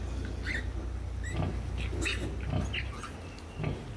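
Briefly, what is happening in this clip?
Nursing piglets squealing in short, high-pitched calls.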